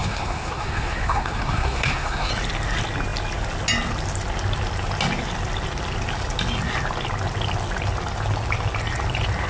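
Spring rolls deep-frying in hot oil: a low, steady sizzle and bubbling, with a few sharp ticks now and then. The rolls are near the end of frying, turning golden brown.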